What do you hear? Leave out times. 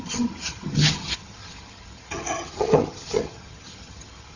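Restored steel scissors being handled: a quick run of about seven sharp metallic clicks.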